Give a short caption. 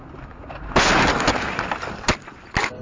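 Steady tyre and road noise inside a car on a wet road.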